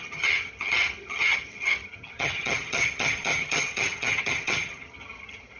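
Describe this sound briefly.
A utensil knocking against a cooking pot as it is stirred.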